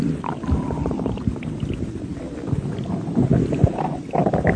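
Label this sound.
stomach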